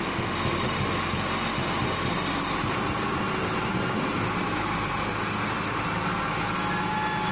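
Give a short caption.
LiuGong wheel loader's diesel engine running steadily under load as the bucket digs into and pushes a pile of loose material. The engine note shifts a few times.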